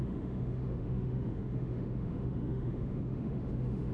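Car cabin noise while driving at steady road speed: a steady low engine hum over tyre and road noise, picked up by a phone lying on the dashboard.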